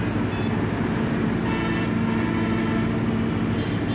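Steady low mechanical drone with a constant hum, over the noise of city road traffic; a vehicle horn sounds briefly about two seconds in.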